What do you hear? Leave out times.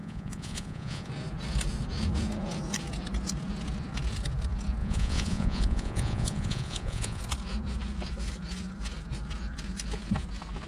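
Small clicks and light scraping of hand tools working on the parts of a hydraulic cylinder being taken apart.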